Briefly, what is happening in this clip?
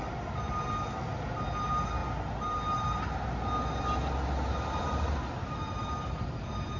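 Chicago Fire Department heavy rescue squad truck reversing.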